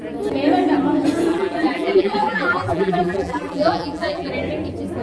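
Several people talking at once: overlapping chatter of women's and other voices.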